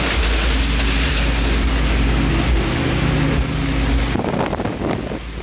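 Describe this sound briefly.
An off-road 4x4's engine running as it drives through a shallow creek, with water and mud spraying against the body and windshield in a steady hiss.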